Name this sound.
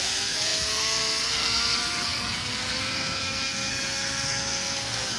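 RC boat motor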